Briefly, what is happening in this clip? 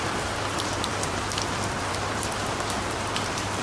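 Steady rain falling, with scattered drops ticking on a surface, over a low steady hum.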